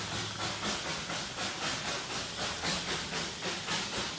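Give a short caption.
Darjeeling Himalayan Railway steam locomotive working hard up the grade with a heavy three-coach train: a quick, even beat of exhaust chuffs over a constant steam hiss.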